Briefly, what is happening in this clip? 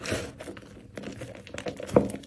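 Hands squeezing and lathering water-soaked, mushy soap bars on a scrub sponge: wet squishing of thick foam in irregular bursts, with a few brief pauses.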